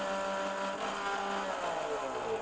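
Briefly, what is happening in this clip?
Electric mixer grinder (mixie) dry-grinding roasted sesame seeds, cumin and dried red chillies into powder: the motor runs at full speed with a steady whine.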